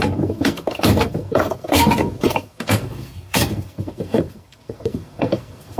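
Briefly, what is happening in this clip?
Post-mounted lever-arm kindling cutter chopping small blocks of wood.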